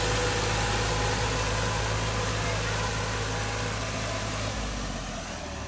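Eicher 380 tractor's diesel engine running as the tractor drives, getting quieter near the end as its deepest rumble drops away.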